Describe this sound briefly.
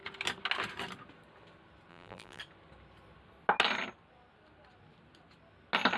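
Metal tools and parts clinking and clattering on a workbench: a scatter of light clicks.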